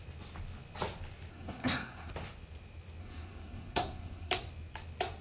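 A few sharp clicks or taps, four of them close together in the second half, over a faint steady low room hum.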